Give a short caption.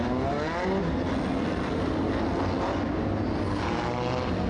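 A pack of compact dirt-track race cars circling the track, several engines running at once and revving up and down as they pass.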